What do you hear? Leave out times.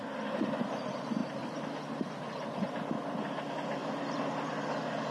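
Diesel locomotive engine running steadily in the distance as a passenger train approaches.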